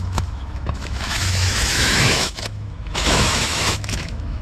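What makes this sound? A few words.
plastic sheeting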